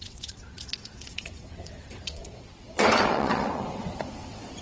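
Water trickling from a garden hose over a ceramic mug and dripping and splashing onto concrete, in faint scattered drips. About three seconds in, a sudden loud rush of noise fades away over a second or so, and a short thump comes at the end.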